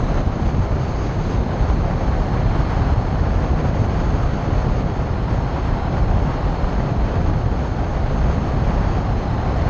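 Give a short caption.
Steady rush of a car driving at road speed, heard through a camera mounted outside on the hood: wind buffeting the microphone with a deep rumble, mixed with tyre and road noise.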